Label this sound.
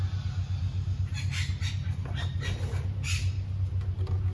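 hose handling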